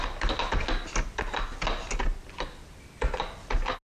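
Rapid, irregular typing on keys, several clicks a second, with a brief pause near the end before it cuts off abruptly.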